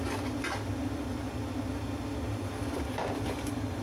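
Cardboard and plastic toy packaging being handled: a few faint rustles and a sharper knock about three seconds in, over a steady low hum.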